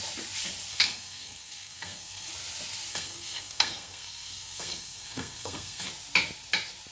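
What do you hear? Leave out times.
Diced chicken frying and sizzling in a wok, with a wooden spatula scraping and knocking against the pan as it is stirred.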